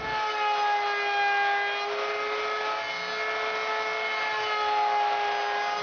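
Table-mounted wood router spinning up and holding a steady high whine as a quarter-inch round-over bit cuts along the edges of a cherry block.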